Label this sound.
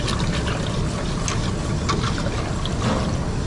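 water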